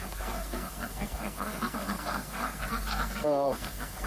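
A single loud call from domestic waterfowl near the end, short and bending in pitch, over a faint low background.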